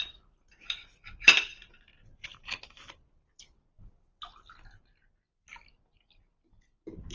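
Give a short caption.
Scattered table clicks and clinks: chopsticks laid down on a ceramic plate, a plastic bottle handled and iced tea poured into a glass, with one sharp click.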